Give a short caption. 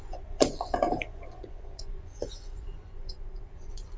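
Hands unboxing a smartphone's cardboard retail box.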